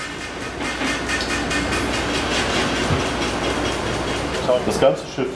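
Offshore supply vessel's bridge rattling and vibrating with a steady mechanical din over a low rumble, as the whole ship shakes violently. The shaking is the hull being driven into natural resonance at the propellers' raised rotor speed.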